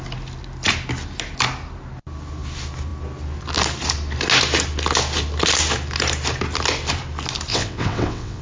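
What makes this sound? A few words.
slime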